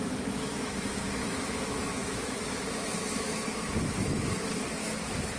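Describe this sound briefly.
Steady running noise of a fire engine's pump supplying a charged hose line, with water and steam hissing at the fire room's doorway.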